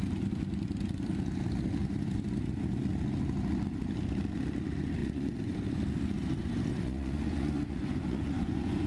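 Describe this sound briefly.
Many motorcycle engines rumbling steadily as a long column of bikes rides past at low speed.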